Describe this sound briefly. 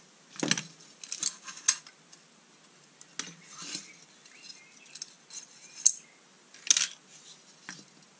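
Combination pliers gripping and bending the thin wires of a metal wire cage, with irregular metallic clicks, clinks and scrapes.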